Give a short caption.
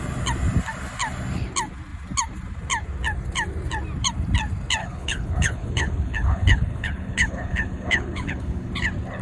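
Eurasian coots calling during a skirmish.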